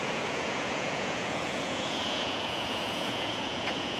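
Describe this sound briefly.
Steady rushing of water in the valley below, an even hiss without breaks.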